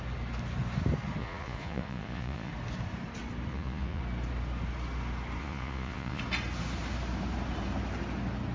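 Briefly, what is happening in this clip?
Steady low hum and road noise of a moving motor vehicle.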